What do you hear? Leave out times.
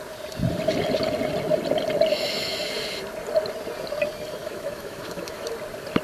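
Scuba regulator breathing heard underwater.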